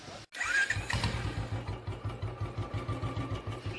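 Motorcycle engine coming in about half a second in and idling with an even, rapid thump, about seven beats a second.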